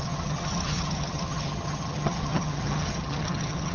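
A 1940s Powermatic wood lathe running steadily, its motor humming, while a turning tool takes slow, light cuts on the spinning segmented bat blank, which is prone to chatter.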